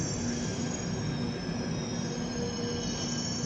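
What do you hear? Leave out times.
London Underground 1995 Stock tube train braking into the platform.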